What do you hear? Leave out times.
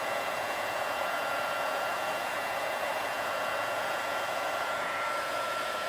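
Electric heat gun running steadily, blowing hot air to shrink heat-shrink tubing over a wire splice: an even rush of air with a faint constant whine from its fan motor.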